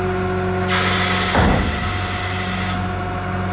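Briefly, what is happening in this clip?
2007 Sterling compactor garbage truck's diesel engine running steadily, with a constant hydraulic whine over it while the rear tailgate is raised.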